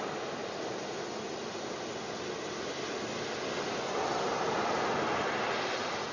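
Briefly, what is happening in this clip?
Surf.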